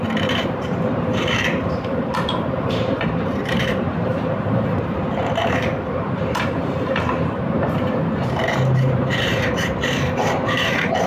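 A white slate pencil being scraped by hand: short, dry scraping strokes at irregular intervals, with a few sharp clicks among them.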